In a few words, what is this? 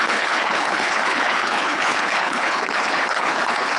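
applause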